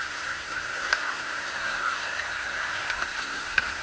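Distant motocross bikes racing on the track, a steady high-pitched engine buzz, with a few sharp clicks.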